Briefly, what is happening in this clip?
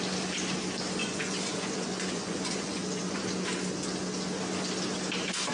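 Breaded chicken frying in oil in a skillet, a steady sizzle over a low hum. A utensil clinks and scrapes against the pan as pieces are lifted out.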